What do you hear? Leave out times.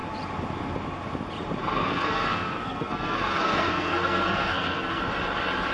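Large container ship passing close by.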